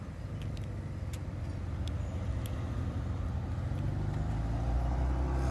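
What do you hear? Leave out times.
Supercar engine accelerating and revving, its pitch climbing and dropping with the gear changes.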